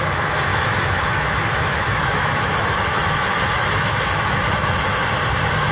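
Airbus A320-214 airliner's CFM56 jet engines running steadily as the aircraft moves along the runway: a loud, even roar.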